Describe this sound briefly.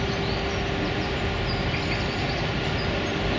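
Steady outdoor background of distant traffic rumble with a constant low hum, and short high bird chirps here and there.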